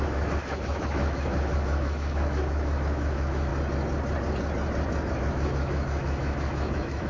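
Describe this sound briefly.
Small diesel shunting locomotive engine running steadily with a low even drone as the train moves slowly.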